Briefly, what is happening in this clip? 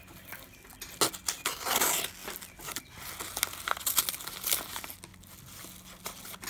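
A manila mailer envelope being slit with a pocketknife and pulled open by hand: paper crinkling and tearing in irregular rustles and clicks.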